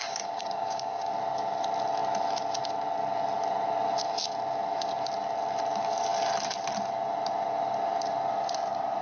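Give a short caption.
Flake ice machine running: a steady mechanical drone with a few held tones, under irregular sharp crackling clicks as ice flakes break off the freezing drum.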